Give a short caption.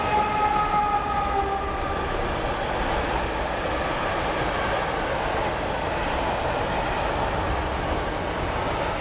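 An electric locomotive hauling a freight train of open wagons approaches and passes.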